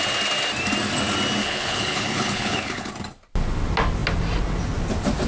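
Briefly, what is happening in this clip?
Electric hand mixer running steadily with a high motor whine as its beaters whip egg whites in a glass bowl.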